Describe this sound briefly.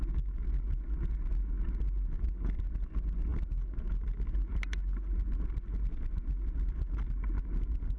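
Steady low rumble of wind buffeting and trail vibration on a camera riding along on a mountain bike over dirt singletrack, with tyre noise and a few sharp clicks and knocks from the bumps.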